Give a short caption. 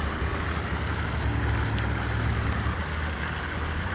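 Steady outdoor background noise: a low rumble under an even hiss, with no distinct events.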